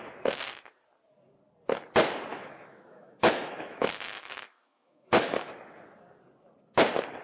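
Aerial firework shells bursting: about nine sharp bangs, some in quick pairs, each trailing off in an echoing rumble.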